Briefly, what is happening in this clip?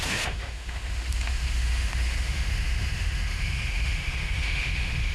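A GoPro camera riding a zucchini packing line.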